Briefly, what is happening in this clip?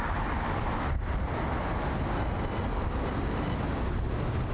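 Boeing 777F freighter's twin GE90 turbofan engines at takeoff thrust: a steady loud jet roar through the takeoff roll and climb-out.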